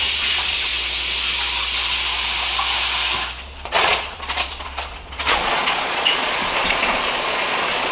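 Breaded mahi strips frying in hot oil in a pot: a steady sizzle with small crackles. It is broken around the middle by a couple of sharp knocks.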